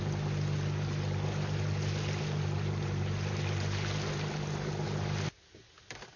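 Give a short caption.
A Cornish Crabber sailing boat's engine running steadily under way, with water rushing along the hull.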